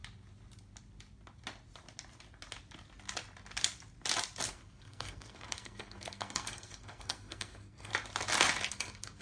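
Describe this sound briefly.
Clear plastic blind-bag packets crinkling and rustling on and off as they are handled and opened by hand, with small sharp plastic clicks in among them.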